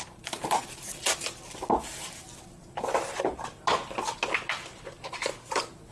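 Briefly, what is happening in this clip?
Football trading-card boxes and packs being handled on a table: a run of sharp clicks and taps.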